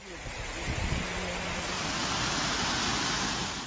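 Muddy floodwater rushing along a swollen stream: a steady, even rush of water that fades in at the start and out just before the end.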